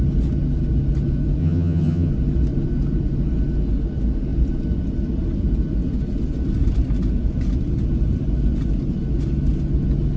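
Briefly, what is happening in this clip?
Steady low rumble inside a Boeing 737-700 cabin as it taxis after landing.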